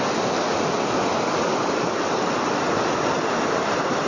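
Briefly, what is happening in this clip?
Mountain stream rushing steeply down over rocks as a cascade of white water: a steady, unbroken rush of splashing water.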